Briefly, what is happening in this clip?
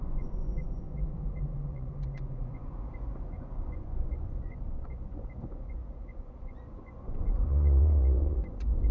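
Car engine and road noise heard from inside the cabin.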